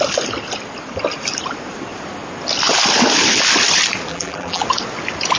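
Hooked muskie thrashing at the water's surface: a few small splashes, then a longer, louder splash about two and a half seconds in lasting about a second, followed by smaller drips and splashes.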